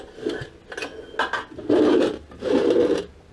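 Metal hand tools clinking and rattling against a Predator 212 engine as its recoil starter is being unbolted: a few sharp clicks with a short metallic ring, then two longer rattling stretches about one and a half and two and a half seconds in.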